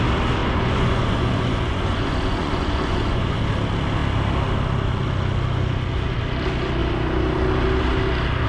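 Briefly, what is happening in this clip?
Honda Super Cub C125's single-cylinder four-stroke engine running on the road, its pitch rising and falling with the throttle.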